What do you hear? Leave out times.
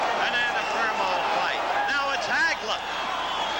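Boxing arena crowd shouting and cheering.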